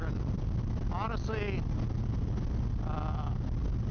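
Harley-Davidson Dyna Street Bob's Twin Cam 103 V-twin running steadily at highway cruising speed, a continuous deep rumble mixed with wind rushing over the microphone.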